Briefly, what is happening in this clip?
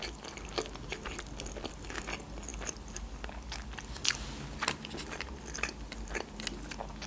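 Close-miked chewing of a crispy deep-fried sushi roll: irregular wet crunches and mouth clicks.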